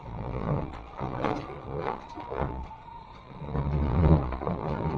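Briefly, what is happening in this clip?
Metal drywall scraper scraping along a ceiling joint seam while loose, peeling paper tape is torn away by hand, in irregular strokes.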